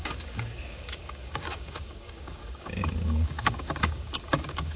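Plastic steering-column shroud being lined up and pressed into place, giving scattered light clicks and knocks of hard plastic over a steady low hum.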